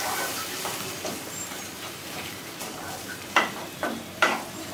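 A wooden spatula stirring and scraping a frying masala in a non-stick kadai, the masala sizzling steadily, with a few sharp knocks of the spatula on the pan about three and a half to four and a half seconds in.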